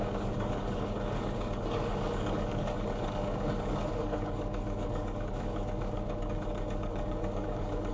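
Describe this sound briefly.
Benchtop drill press running steadily while a bit is fed down through a steel knife blank, drilling the handle holes.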